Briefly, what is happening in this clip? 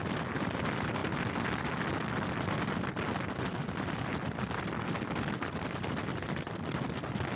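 Speedboat running at speed: a steady engine drone mixed with water rushing past the hull and wind buffeting the microphone.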